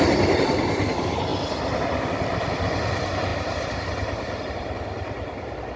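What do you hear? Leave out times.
PESA SA132 diesel railcar passing by on the line.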